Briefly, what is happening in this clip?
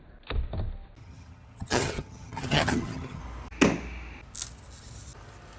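A cardboard shipping box and the shrink-wrapped book inside it being handled and opened: rustling, scraping and tearing.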